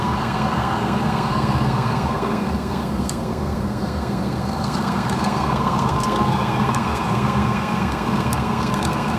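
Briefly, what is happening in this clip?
Steady low hum and hiss.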